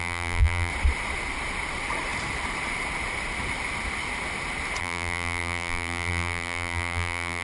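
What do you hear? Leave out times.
Steady rush of a fast, flood-high river moving around a kayak.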